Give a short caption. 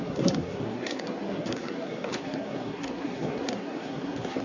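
Steady wash of surf on a beach, with footsteps crunching and squishing in sand.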